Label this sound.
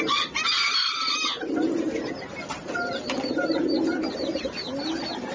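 dove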